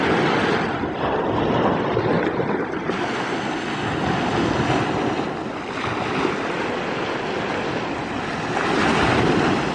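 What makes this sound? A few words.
sea waves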